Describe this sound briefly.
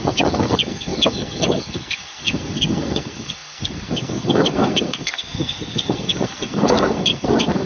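Common redshank calling.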